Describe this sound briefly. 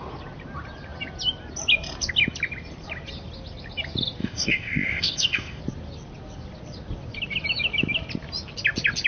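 Nightingale singing in varied phrases separated by short pauses. It opens with a loud series of repeated high whistled notes, and later phrases include dry buzzy rattles and fast runs of repeated notes.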